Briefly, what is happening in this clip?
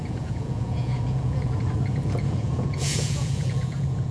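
Cummins ISL9 diesel engine of a NABI 40-SFW transit bus running steadily, heard from on board as a constant low drone with a faint steady higher tone.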